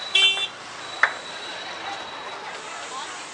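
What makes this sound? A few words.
scooter horn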